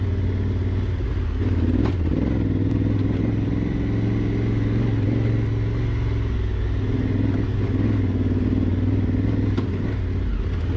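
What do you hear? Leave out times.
Adventure motorcycle engine running under load on a rough dirt trail, its note rising and falling with the throttle. A few short knocks and clatter as the bike goes over rocks.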